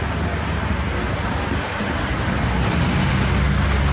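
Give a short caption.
City street traffic.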